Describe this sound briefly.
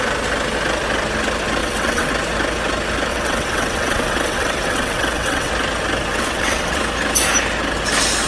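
Heavy truck engine idling steadily.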